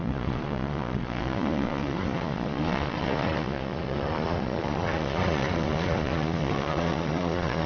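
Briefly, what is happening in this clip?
Airliner coming in to land.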